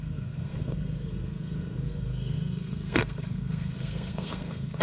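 Two short, sharp crunches about two seconds apart, the second louder, as a macaque bites into a corn cob. A steady low rumble runs underneath.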